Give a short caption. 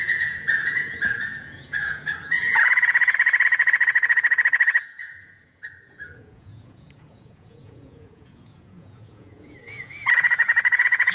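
White-crested laughingthrush (poksay jambul) calling loudly.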